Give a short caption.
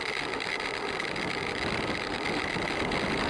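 Steady rush of wind buffeting the microphone of a bike-mounted camera on a fast bicycle descent, mixed with tyre noise on asphalt.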